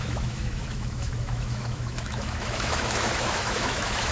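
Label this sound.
wind and waves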